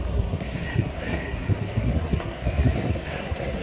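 Wind buffeting the phone's microphone: a steady low rumble with faint flutter, no clear single event standing out.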